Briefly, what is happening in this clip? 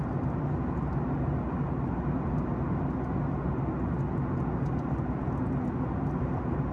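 Steady low drone of airliner cabin noise in flight aboard a Boeing 737 MAX 8: its CFM LEAP-1B turbofan engines and the airflow over the fuselage, heard from a window seat.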